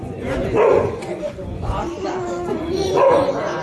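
A dog barking: one bark about a second in and another just past three seconds.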